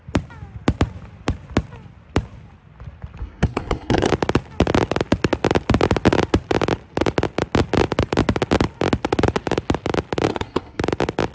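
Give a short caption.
Fireworks going off: a few separate bangs.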